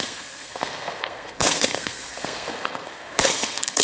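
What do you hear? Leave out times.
Weco Full House firework cakes (19-shot batteries) firing.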